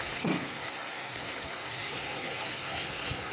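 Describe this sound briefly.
Battered cauliflower pieces deep-frying in hot oil in a kadai: a steady sizzle of bubbling oil.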